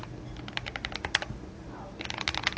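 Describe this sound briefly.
Typing on a modded GMMK TKL tenkeyless mechanical keyboard with lubed Akko Ocean Blue tactile switches, tape-modded PCB, tuned and lubed stabilizers and MA-profile keycaps: a steady stream of key clacks with quicker runs of strokes now and then.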